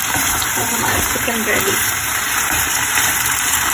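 Chicken frying in oil in a pan: a steady sizzle with small crackles and pops. The chicken is nearly cooked, its oil separating out.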